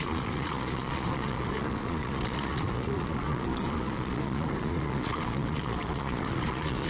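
Wind on the microphone: a steady low rumble, with a few faint light taps scattered through it.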